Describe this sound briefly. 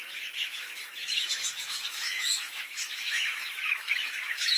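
A flock of caged budgerigars chattering and squawking: many short, high calls overlapping without pause.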